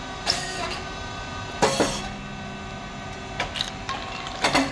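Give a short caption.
Rice cake popping machine running a cycle.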